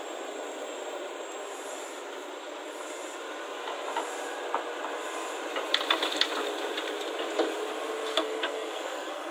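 Hyundai excavator running steadily, engine and hydraulics. About halfway through, a series of sharp knocks and rattles as soil and stones tip from the bucket into the tipper truck's steel body, the loudest cluster around two-thirds of the way in.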